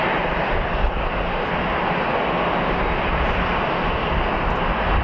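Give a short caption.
Airbus A330-300's Pratt & Whitney PW4000 turbofans running at low taxi thrust: a steady, even jet engine noise.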